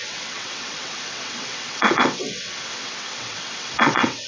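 Computer mouse double-clicking twice, about two seconds apart, each a quick pair of sharp clicks with a brief ring after, over a faint steady hiss.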